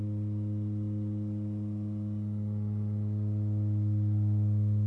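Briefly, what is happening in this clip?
Twin turboprop engines and propellers of a de Havilland DHC-6-300 Twin Otter (Pratt & Whitney PT6A) heard inside the cabin during the climb just after lift-off: a loud, steady propeller drone with a strong low hum.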